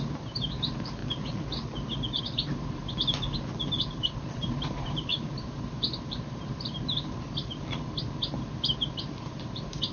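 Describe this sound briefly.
Silver Laced Wyandotte chicks peeping faintly.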